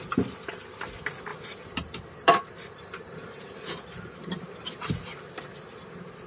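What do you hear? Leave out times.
Scattered clinks and knocks of metal hand tools against a porcelain toilet and floor tiles, a few of them sharp and loud.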